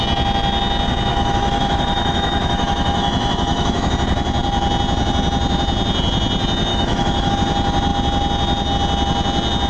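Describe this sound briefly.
Boeing CH-47 Chinook twin-rotor helicopter in flight heard from inside its cargo hold with the rear ramp open: a loud, steady din of engines and rotors with constant high whines over it.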